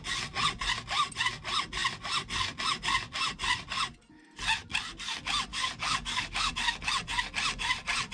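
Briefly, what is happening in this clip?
A small hacksaw cutting through a DRO's aluminium linear scale to shorten it, in quick, steady back-and-forth strokes.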